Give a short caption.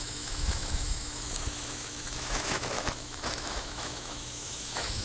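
Steady faint sizzle of burger patties, bacon, onions and jalapenos cooking on a Blackstone flat-top griddle, with a few faint ticks.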